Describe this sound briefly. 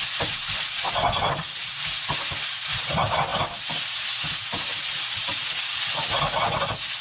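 Shrimp fried rice sizzling in a hot wok.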